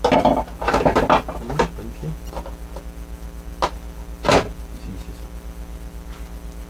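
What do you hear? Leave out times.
Hard plastic Playmobil pieces clicking and clattering as they are handled and set down on a table.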